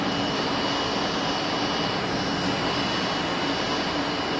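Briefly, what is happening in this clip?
R32 subway car running on elevated track, heard from inside the front of the car.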